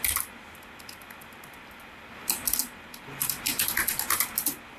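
Typing on a computer keyboard: a few keystrokes just after the start, then a quick run of keystrokes from about halfway in until near the end.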